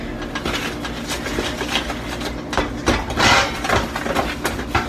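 An electric mixer runs through thick brownie batter, a steady motor hum under irregular knocking and scraping of the beaters against the bowl. A louder scrape comes about three seconds in.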